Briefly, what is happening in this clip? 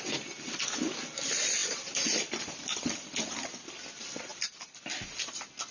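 Sharp hissing breaths sucked in through the teeth and wheezy exhalations in short bursts from people chewing very sour lemon with chili and salt, a reaction to the sourness.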